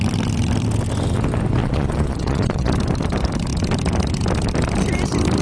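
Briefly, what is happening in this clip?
Cruiser motorcycle engine running while riding along the road, with wind on the microphone.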